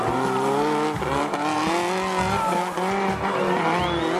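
Engines of modified off-road jeeps revving hard under load, several at once, their pitch rising and falling continually.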